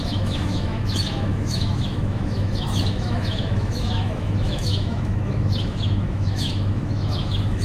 Patmos, Skala, Griechenland - Seitengasse
Sonntag nachmittag, es ist heiss.
Juni 2002
Skala, Greece, 1 June 2002